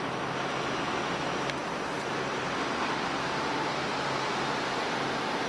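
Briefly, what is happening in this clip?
Steady hum and rumble of Bombardier Flexity Outlook streetcars standing at an underground platform, an even noise with a faint low drone and no sudden events.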